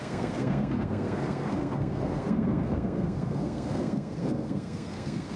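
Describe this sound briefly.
Heavy rain falling steadily.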